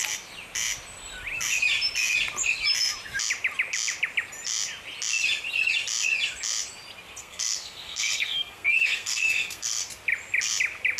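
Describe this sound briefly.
Woodland birds singing and twittering.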